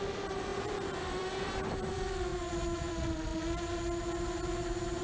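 Mini FPV racing quadcopter's motors and propellers whining steadily in flight, heard through the onboard camera. The pitch sags a little about three seconds in and climbs back near the end as the throttle changes.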